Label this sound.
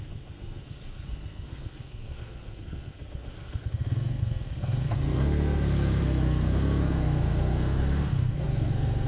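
motorcycle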